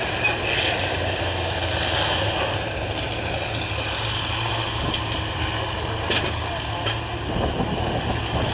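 A vehicle engine running steadily with a low drone, and three light clicks in the second half.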